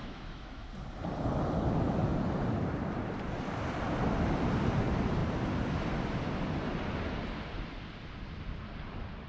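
Rushing noise of wind and surf, swelling about half a second in and easing slightly near the end.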